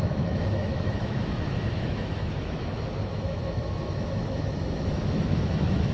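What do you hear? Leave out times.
Neptune's radio emissions, recorded by a NASA spacecraft and converted to sound: a continuous low rumbling drone with hiss that slowly swells and eases. Faint high held tones come and go over it.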